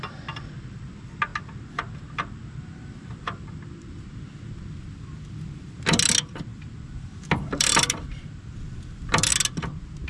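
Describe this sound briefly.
Ratchet wrench turning the track tension adjuster on a mini skid steer. Scattered light metal clicks come first.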